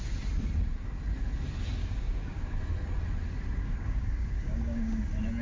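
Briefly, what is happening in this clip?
Steady low rumble of a car driving on a concrete road, heard from inside the cabin: engine, tyre and road noise.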